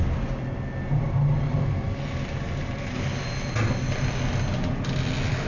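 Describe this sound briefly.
Steady low rumble of a moving vehicle heard from inside the cabin, with two sharp knocks.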